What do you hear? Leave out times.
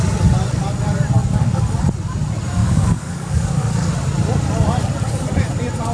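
Steady low rumble with faint, indistinct voices in the background.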